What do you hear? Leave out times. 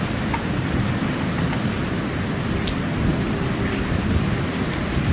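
Heavy typhoon rain pouring steadily onto a wet paved street, a constant hiss of drops hitting the asphalt.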